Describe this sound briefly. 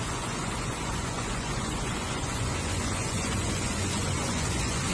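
Heavy rain falling steadily on grass and the ground, an even hiss with no break.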